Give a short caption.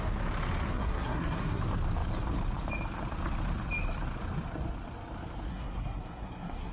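Road traffic.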